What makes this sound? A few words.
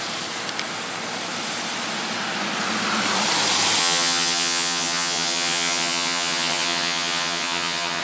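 car tyres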